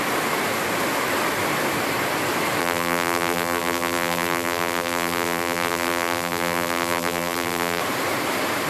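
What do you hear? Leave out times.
Steady heavy rain falling, a constant even hiss with no letup.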